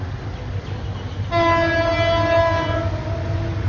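Horn of an EMD GT18LA-2 meter-gauge diesel locomotive sounding one steady blast of about a second and a half, starting about one and a half seconds in. Under it, the train's low rumble slowly grows louder.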